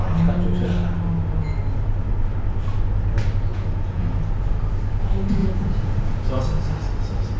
koishikawa korakuen gardens, tokyo - enjoying afterwards
wooden restaurant atmosphere with a kimono dressed lady
Tokyo, Japan, 13 November, ~17:00